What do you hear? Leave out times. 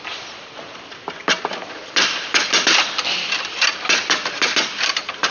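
Foosball play on a Bonzini table: fast clusters of sharp clacks as the ball is struck by the figures and bangs off the walls, with the rods knocked and jolted, broken by short lulls between shots.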